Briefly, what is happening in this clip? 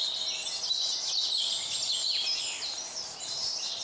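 Middle spotted woodpecker nestlings begging from the nest hole in the tree.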